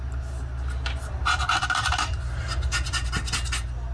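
Handling noise from a telegraph straight key on a wooden base being turned over in the hands: light scratching and small clicks, busiest about one and a half seconds in and again near the end, over a low steady hum.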